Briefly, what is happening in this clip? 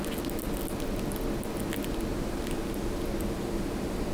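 Small tabletop handling sounds.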